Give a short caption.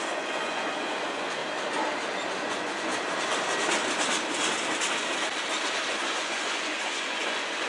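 Freight cars of a manifest train (autoracks, tank cars, a covered hopper) rolling past close by: a steady rush of steel wheels on rail, with repeated clacks as the wheels cross rail joints.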